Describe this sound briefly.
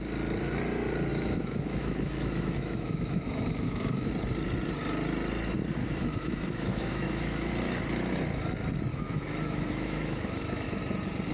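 Honda CRF300L's single-cylinder four-stroke engine running under way, its pitch rising and falling with the throttle over steady riding noise.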